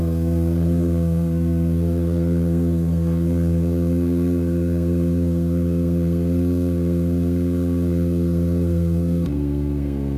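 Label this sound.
motorcycle engine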